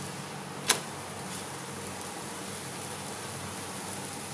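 Wheat-flour cheela sizzling faintly on a non-stick tawa, over a low steady hum. A single sharp click of the wooden spatula against the pan about a second in.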